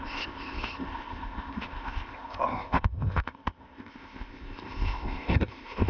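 Sea water sloshing and small waves washing around a wader in the shallows. There are a few sharp knocks and splashes about two and a half seconds in and again near the end, while a small hooked fish is pulled through the surf.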